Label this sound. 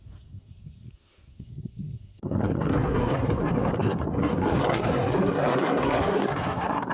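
wind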